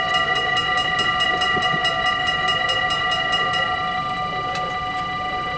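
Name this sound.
crossing bell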